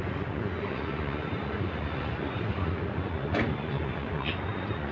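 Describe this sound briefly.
Steady outdoor background rumble, even and unbroken.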